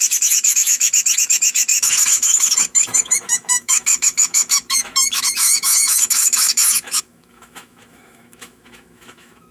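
Chimney swift nestlings giving their harsh, rasping begging chatter while being hand-fed, a rapid train of about ten raspy pulses a second that stops abruptly about six and a half seconds in.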